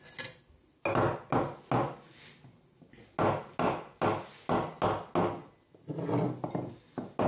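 Stainless steel milk frothing pitcher knocked down repeatedly on a wooden worktop, about a dozen sharp knocks in quick groups, the usual way of popping large bubbles in frothed milk. A brief rushing, swishing sound comes between the last groups.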